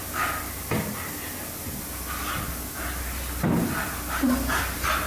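Staffordshire bull terrier and German shepherd puppy play-fighting: short scuffling noises, a light knock about a second in and a louder thump a little past halfway.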